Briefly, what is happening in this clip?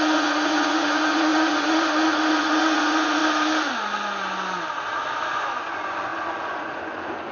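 Vitamix blender motor running, churning a thick chocolate egg-white pudding mix.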